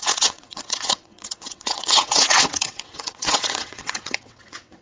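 Foil wrapper of a hockey card pack being torn open and crinkled by hand: irregular crackling, loudest in the middle, that dies away shortly before the end.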